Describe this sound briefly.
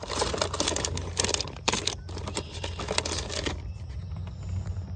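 Rummaging through a plastic tackle box: crinkling soft-plastic bait packets and clicking, rattling plastic trays.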